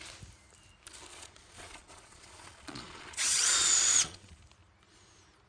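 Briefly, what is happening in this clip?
Cordless screwdriver driving screws into the shed's wooden floor.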